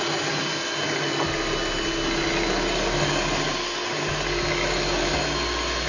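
Electric hand mixer running, its beaters whirring steadily through cake batter. Near the end it is switched off and the motor winds down.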